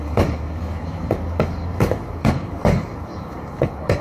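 Boxing gloves smacking into focus mitts during pad work: about ten sharp slaps in quick, irregular combinations.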